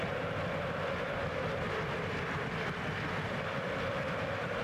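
Large football stadium crowd keeping up a steady, loud din.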